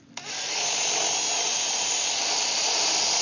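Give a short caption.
Makita 18V cordless drill with a masonry bit boring into a stucco-finished concrete block wall.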